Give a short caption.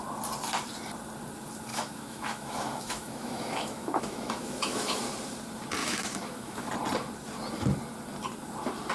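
Chopsticks clicking and scraping on a ceramic plate as katsudon is shoveled in from the plate's edge, with close-up eating noises.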